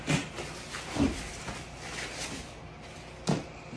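A few short knocks and clatters of craft supplies being handled on a table, the loudest right at the start, with faint handling noise between.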